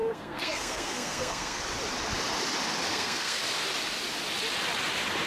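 Small waves breaking and washing up a sandy shore, a steady rush of surf that swells and eases; it comes in suddenly about half a second in.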